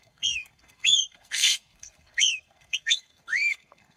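Handler's whistled commands to a herding border collie: six short, loud whistle notes, each rising then falling in pitch, with a short hiss about one and a half seconds in.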